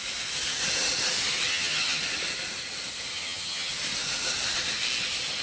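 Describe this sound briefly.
Steady, even hiss of outdoor background noise, with no distinct event standing out.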